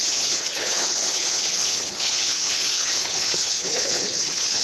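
Tap water running into a stainless-steel sink as a glass coffee server and flannel filter are rinsed, a steady splashing hiss with a brief dip about two seconds in.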